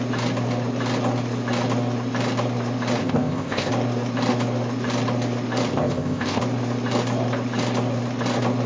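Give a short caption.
Metal shaper running and planing an aluminium block: a steady motor hum under a regular, rapid clicking that repeats with the ram's strokes.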